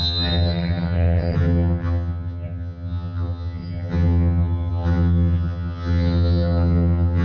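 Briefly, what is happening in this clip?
Basketball game in a large gym: a basketball bouncing and hitting on a hardwood floor and backboard with sharp echoing bangs.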